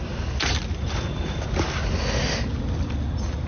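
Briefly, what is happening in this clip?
A 1920s Sears hand sickle slicing through weed stems in short, sharp strokes.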